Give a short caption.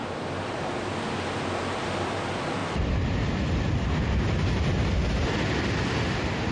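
Sea surf breaking and washing over a rocky shore, with wind rumbling on the microphone.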